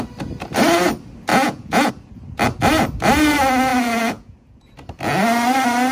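Cordless drill boring a hole through a plastic kayak hull, pulsed on the trigger: several short bursts, then two longer runs, the motor spinning up to a steady whine each time.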